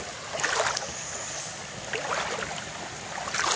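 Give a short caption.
Shallow creek water running over a rocky bed.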